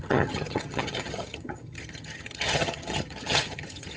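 A sharp knock about a third of a second in, then a plastic bag of fishing tackle crinkling and rustling unevenly as it is handled.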